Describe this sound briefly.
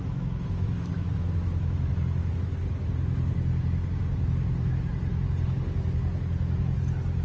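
Street traffic.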